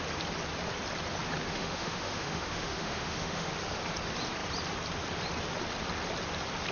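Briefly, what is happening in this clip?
Rocky mountain waterfall: water falling and splashing over rocks in a steady, even rush with no change in level.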